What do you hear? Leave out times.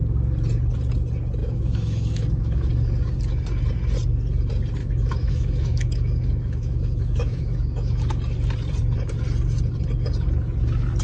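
Steady low hum of a car idling, heard from inside the cabin.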